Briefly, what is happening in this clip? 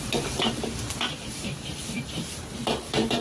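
Sliced onions sizzling in a black iron wok over a running gas wok burner, with a metal ladle clanking and scraping against the wok in quick clusters as they are stirred.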